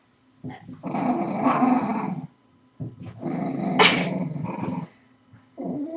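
A pet dog growling in repeated rough bouts of one to two seconds with short silences between, while being played with. Near the end the growl turns higher and wavering.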